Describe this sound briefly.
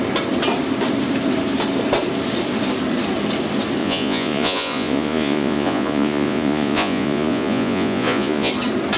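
Commercial wok range running with a loud, steady rush of its high-powered burners and exhaust hood, broken by scattered sharp metal clanks of a ladle against the woks.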